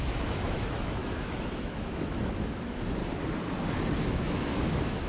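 Surf breaking in the shore break and foam washing up a sandy beach, with wind buffeting the microphone as a heavy low rumble.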